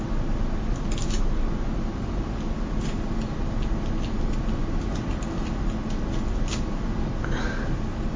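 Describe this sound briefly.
Irregular small clicks and light handling noises of hands working small craft materials at a table, over a faint steady hum.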